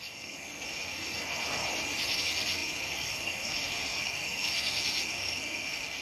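Night insect chorus: crickets chirping in a steady high-pitched trill, with a shriller pulsing call repeating about three times a second. It fades in at the start and eases off near the end.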